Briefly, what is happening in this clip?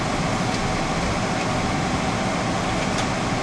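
Steady cabin noise inside a Boeing 777-300ER taxiing after landing: a constant low rumble with airflow hiss and a faint steady hum.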